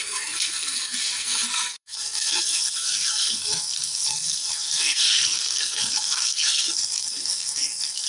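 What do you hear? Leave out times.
Food sizzling in a cooking pot.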